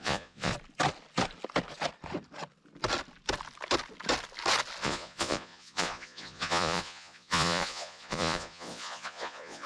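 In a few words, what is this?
paddle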